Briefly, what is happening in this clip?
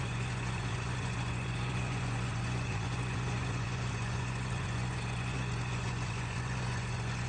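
1951 Allis-Chalmers CA tractor's four-cylinder engine running at a steady speed, plausibly while pulling a one-bottom plow through the ground; an even, unchanging engine note with a strong low hum.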